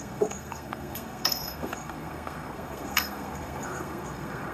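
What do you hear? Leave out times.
Light knocks and rattles as a kitten bats at a hanging string ornament, with a small bell jingling. The taps come irregularly.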